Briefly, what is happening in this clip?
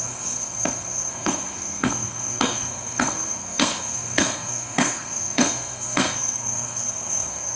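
Axe chopping into a fallen tree limb.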